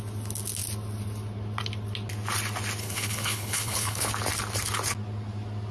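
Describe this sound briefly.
Natto being torn up with shiso and stirred with wooden chopsticks in its plastic tray: crinkling, crunching handling sounds in short bursts.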